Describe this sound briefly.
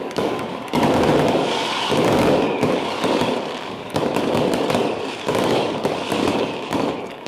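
Audience applauding loudly, dense clapping that breaks out suddenly and keeps going.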